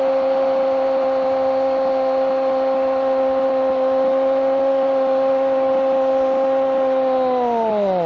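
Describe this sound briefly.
Spanish-language football commentator's drawn-out goal call.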